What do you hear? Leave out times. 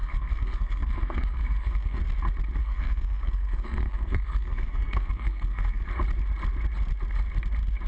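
Mountain bike rolling over a dirt forest trail, heard through a handlebar-mounted camera's waterproof housing: a steady, muffled low rumble of trail vibration.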